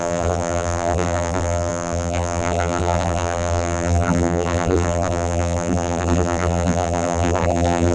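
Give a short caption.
Lion feeding on a hippo carcass.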